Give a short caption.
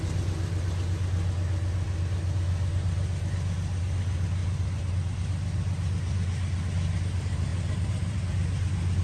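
CSX coal train passing.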